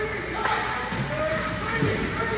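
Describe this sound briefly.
Ice rink ambience during a hockey game: faint distant voices over a steady arena hum.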